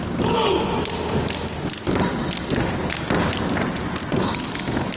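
Step team stepping in unison: feet stomping on the stage floor and hands clapping and slapping the body, in a quick run of thuds and smacks.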